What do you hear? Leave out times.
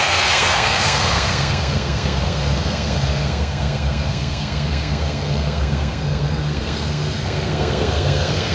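Fokker 50's twin Pratt & Whitney Canada turboprop engines running steadily as the airliner rolls past on the ground: a loud propeller drone with a hiss on top.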